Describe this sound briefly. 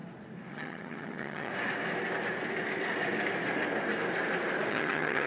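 Office chair casters rolling over a hard hallway floor, a steady rattling rumble that grows louder as the chair is pushed closer.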